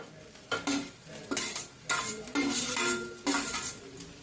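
Metal spoon scraping and knocking fried vegetables out of a steel bowl into a steel pot of rice frying in ghee: a string of clinks and scrapes about every half second, some with a brief metallic ring, over a faint sizzle.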